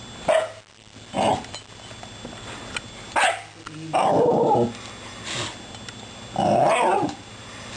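Shiba Inu "talking" at cats: three short, sharp barks, then two longer calls with wavering pitch, each about half a second to a second long.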